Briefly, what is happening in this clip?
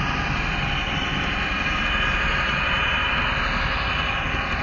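N-scale model train running along its track, heard close up from the car carrying the camera: a steady whine from the small motor and gears with a few fixed high tones, over the rolling noise of the wheels on the rails.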